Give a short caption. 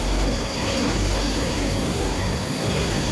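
Gravity-feed compressed-air spray gun hissing steadily as it sprays a coating, with a steady low hum beneath.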